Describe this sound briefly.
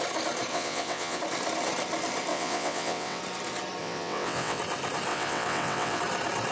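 Band saw running and cutting through a wooden frame piece, a steady hissing whine with two short breaks.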